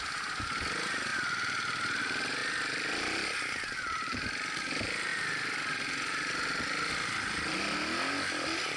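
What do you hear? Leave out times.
Trials motorcycle engine running at low revs, the throttle opened and closed so the engine note keeps rising and falling as the bike is ridden slowly over rough ground, with short knocks throughout.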